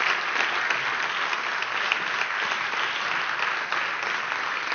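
Theatre audience applauding steadily, a dense patter of many hands clapping, welcoming a guest onto the stage.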